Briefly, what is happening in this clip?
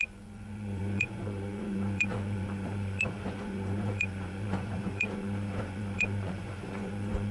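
Top-loading washing machine running with a steady hum.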